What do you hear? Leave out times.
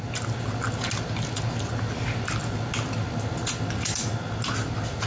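Close-miked chewing of a bite of deviled egg: irregular mouth clicks and smacks over a steady low hum.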